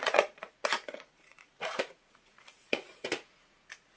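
A small cardboard gift box being opened and its contents handled by hand: several short bursts of cardboard and paper rustle and scraping.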